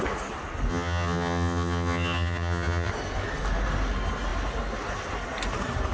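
A car driving along a road: a steady low rumble of engine and tyres, heard from inside the moving vehicle, getting louder about half a second in.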